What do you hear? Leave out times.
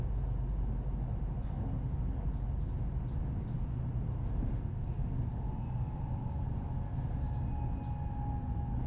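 SRT Red Line electric commuter train (Hitachi AT100) running along the track, heard from on board: a steady low rumble of wheels and car body.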